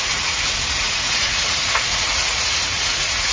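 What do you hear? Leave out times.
Food sizzling steadily in a frying pan on a portable gas stove as it is stirred, with a few faint clicks.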